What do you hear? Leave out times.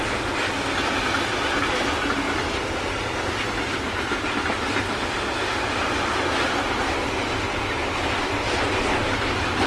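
A train running past on the track close by, a steady rolling rumble of wheels on rail with scattered clicks.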